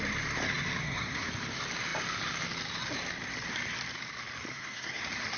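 Toy radio-controlled Ford Bronco's small electric motor and gears whirring steadily as it drives over concrete.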